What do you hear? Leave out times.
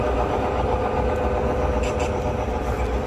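Model Southern Pacific diesel locomotives running slowly along layout track, a steady droning hum with a few faint clicks.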